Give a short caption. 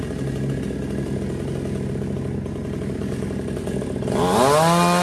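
Chainsaw idling.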